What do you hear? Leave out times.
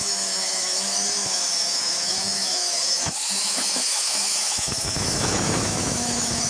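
Hand-held angle grinder with a thin cutting disc cutting through a steel motorcycle sprocket: a loud, steady, high-pitched whine whose lower sound shifts several times as the disc works through the cut.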